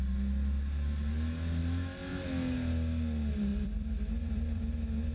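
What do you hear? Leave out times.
Cummins diesel in a Dodge Ram pull truck at full throttle hauling a weight sled. The engine holds a steady high pitch.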